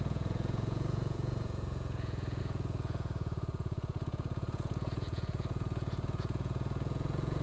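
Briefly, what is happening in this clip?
Bajaj Dominar 400's single-cylinder engine running steadily as the motorcycle is ridden, its exhaust pulsing in a fast, even beat.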